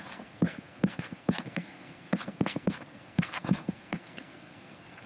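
A dozen or so sharp taps at irregular spacing from handwriting on an iPad touchscreen, stopping about four seconds in.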